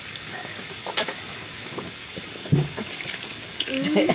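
A few light clicks and a soft knock over a faint steady hiss, with a short burst of voice near the end.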